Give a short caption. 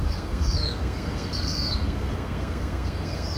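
Small bird chirping over and over.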